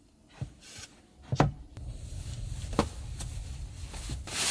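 Bedding being handled on a wooden van floor: a few sharp knocks and taps as a thick mattress pad is set down and moved, with fabric rubbing. A low rumble comes in about one and a half seconds in, and a louder rustling hiss comes in near the end.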